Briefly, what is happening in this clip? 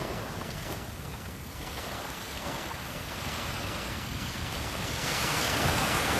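Surf washing on a sandy beach, a steady rush with wind buffeting the microphone.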